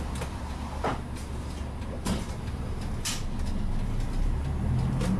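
Mitsubishi Fuso Aerostar route bus's 6M70 turbo-diesel engine running as the bus drives, heard from inside the cabin, with a steady low hum and a few sharp knocks. Near the end the engine note rises and gets louder.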